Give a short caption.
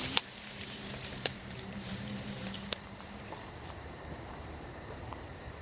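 Crickets chirping in a steady, evenly pulsing high trill, a night forest ambience.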